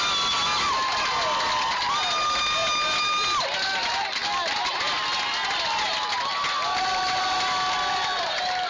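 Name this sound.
crowd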